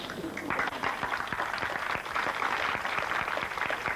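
Audience applauding, thin at first and filling out about a second in.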